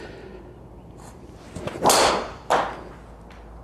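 A full driver swing: a whoosh that swells into the strike of the ball off the tee about two seconds in, followed about half a second later by a second, sharper knock.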